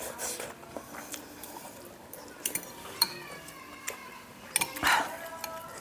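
Metal fork and spoon clinking and scraping against a ceramic soup bowl as noodles are stirred and broth is scooped, with a few sharp clinks in the middle and a brief louder noise about four and a half seconds in.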